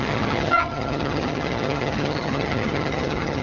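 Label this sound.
train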